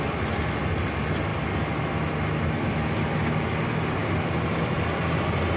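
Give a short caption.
Engine and road noise heard from inside the cab of a heavy vehicle driving through town.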